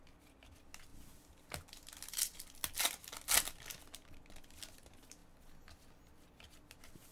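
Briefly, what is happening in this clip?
Foil trading-card pack wrapper crinkling and tearing as a pack is opened and the cards are handled, in irregular short rustles and clicks.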